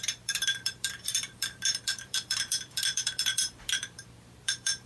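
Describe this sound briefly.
A metal spoon stirring ice cubes in a drinking glass.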